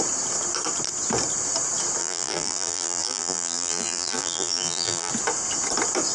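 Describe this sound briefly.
Sharp irregular clicks and knocks of a flat screwdriver prying the plastic bezel ring off an espresso machine's pressure gauge on its stainless steel front panel. A steady high insect trill, like crickets, runs underneath.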